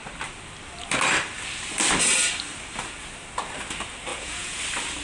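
Kitchen handling noises: two short scraping knocks about a second apart, the second a little longer, with a few faint ticks around them.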